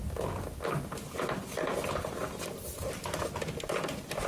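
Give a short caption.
Scattered small clicks, taps and rustles of hands fitting a new draft inducer blower onto a gas furnace, its plastic housing and metal mounting parts knocking against each other.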